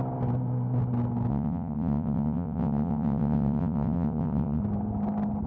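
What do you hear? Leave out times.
Suzuki Gixxer SF250's 249 cc single-cylinder engine running steadily at speed.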